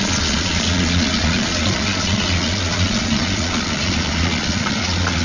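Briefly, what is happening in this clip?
Small whole capelin deep-frying in hot oil in a cast-iron pan.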